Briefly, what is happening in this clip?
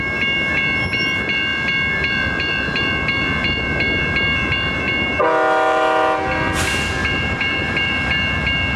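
Railway crossing bells ringing steadily over the running diesel engine of an approaching GE P42DC passenger locomotive.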